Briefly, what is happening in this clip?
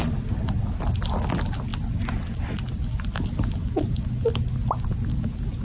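A lop-eared rabbit eating raspberries, heard close up: a quick, irregular run of soft chewing clicks and crunches, with a few sharper ticks.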